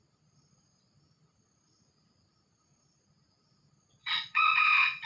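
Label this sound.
junglefowl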